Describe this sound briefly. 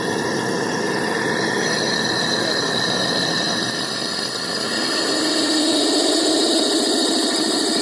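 Small bladeless Tesla (boundary-layer) turbine spinning at high speed. First there is a loud rushing hiss of the driving flow with a whine.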